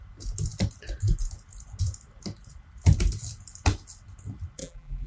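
Typing on a computer keyboard: faint, irregular key clicks.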